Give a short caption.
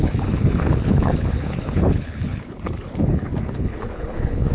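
Wind rumbling over the microphone of a camera on a mountain bike riding a dirt trail, with frequent knocks and rattles from the bike over rough ground.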